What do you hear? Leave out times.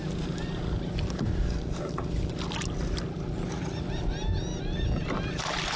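Steady wind and water noise around a kayak.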